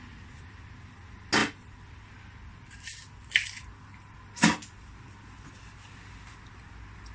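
Four short, sharp crunches and snaps spread over about three seconds as a man bites at the smouldering, charred end of a wooden stick.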